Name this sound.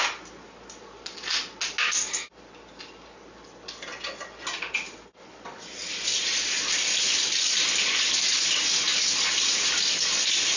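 water tap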